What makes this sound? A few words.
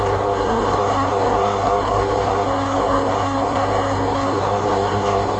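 coffee machine pump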